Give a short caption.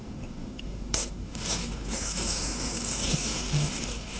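Spray can hissing through its red extension straw onto a removed CPU socket cover: a brief spurt.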